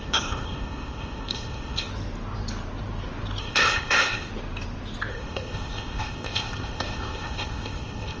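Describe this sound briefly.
Close-miked mukbang eating: a woman chewing a mouthful of rice and chicken, with wet mouth sounds and a handful of sharp smacks and clicks.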